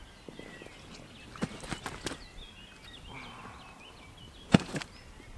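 A few sharp slaps and knocks, heaviest near the end, as a freshly landed carp is handled and lifted, with birds chirping in the background.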